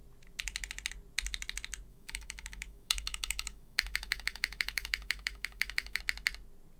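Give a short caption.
Typing on a mechanical keyboard: an aluminium O-ring-mounted KBDfans Anode with lubed KTT Wine Red linear switches and GMK Darling keycaps.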